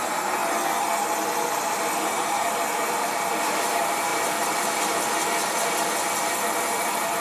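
Sieg SC4 bench lathe running at 300 RPM on the carriage's fine power feed while its tool turns the outside diameter of a cast iron piston: a steady mechanical running noise with a cutting hiss. The high hiss thins out near the end.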